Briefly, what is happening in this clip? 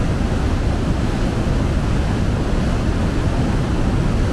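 Waterfall rushing, a loud, steady, unbroken roar of falling water.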